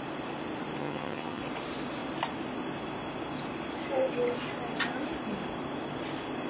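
Crickets chirping in a steady, high, unbroken chorus. A single sharp click cuts through about two seconds in.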